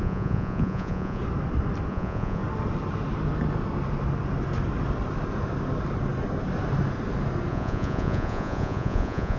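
Steady wind noise on the microphone with a low, steady hum underneath, and a couple of light knocks on the boat, about half a second in and near the end.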